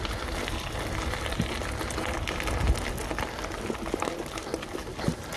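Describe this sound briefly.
Mountain bike rolling fast over a dirt forest trail: tyres crunching on packed dirt and dead leaves, with many short clicks and rattles from the bike over bumps and a low rumble throughout.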